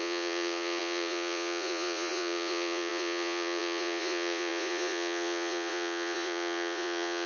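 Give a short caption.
Ultra electric stand mixer running at one steady speed, its beaters whisking cake batter in a bowl: a constant motor hum with an even hiss.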